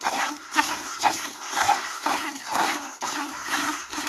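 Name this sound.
milk squirts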